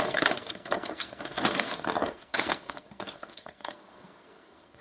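Paper instruction sheet rustling and crinkling as it is handled, in irregular bursts that die away about four seconds in.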